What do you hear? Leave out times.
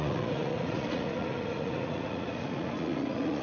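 Cummins ISM diesel engine and Voith D864.3E automatic transmission of a 2006 New Flyer D40LFR transit bus, heard from inside the passenger cabin while the bus is under way.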